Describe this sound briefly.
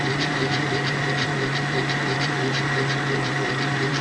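1961 Webcor Microcorder EP-2104 battery reel-to-reel tape recorder running: a steady motor hum with fast, regular ticking from the tape transport.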